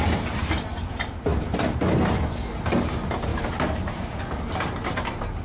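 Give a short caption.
Empty glass bottles, plastic jugs and aluminium cans rattling and clinking together in a rolling recycling cart, in irregular bursts.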